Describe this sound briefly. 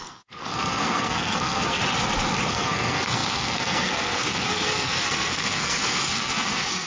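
Portable gas canister camp stove burning under a pot where a steak sits on boiling potatoes: a steady hiss with sizzling.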